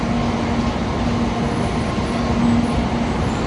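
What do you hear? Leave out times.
Shinkansen train slowly pulling out of the station: a steady rumble with a low electric hum that comes and goes as the train gathers speed.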